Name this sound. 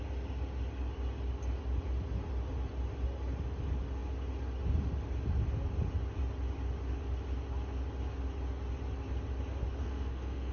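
boat engine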